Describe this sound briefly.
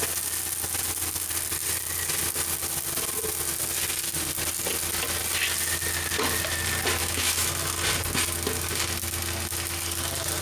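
Msemen flatbreads sizzling in oil on a hot electric griddle, a steady crackle of small spits.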